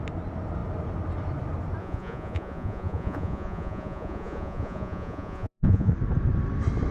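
Wind buffeting the camera microphone on an open seafront, a steady low rumble. After a brief cut about five seconds in, it comes back in stronger, uneven gusts.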